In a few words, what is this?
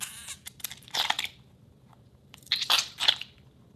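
stress ball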